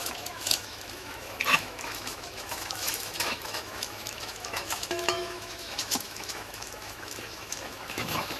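A pack of dogs eating from metal bowls and pans on gravel: scattered clicks and clinks of snouts, teeth and dishes, the loudest knock about one and a half seconds in.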